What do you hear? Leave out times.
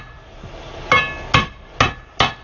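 Hand hammer striking again and again to drive a heated new steel starter ring gear down onto a diesel's flexplate, the metal ringing briefly after each blow. The blows come in quick runs of three to six with short pauses between. The ring is not dropping on freely, which the mechanic puts down to it needing to be a touch hotter.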